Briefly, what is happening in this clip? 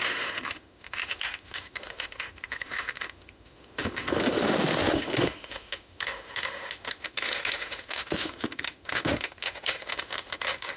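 Die-cast model cars being handled: scattered small clicks and taps of plastic and metal parts.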